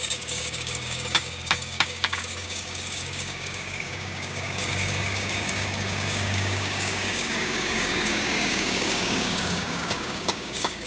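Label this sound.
hammer on anvil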